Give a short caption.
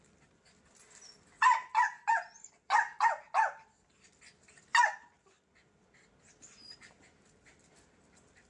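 Small dog barking.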